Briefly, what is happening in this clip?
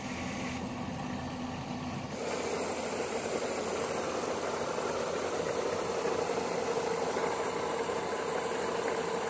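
Kubota crawler combine harvester running as it cuts and threshes rice, a steady mechanical din of engine and machinery.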